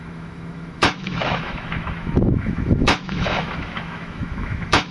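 DPMS AR-15 rifle in .223 firing three single aimed shots about two seconds apart, each sharp crack followed by a trailing echo.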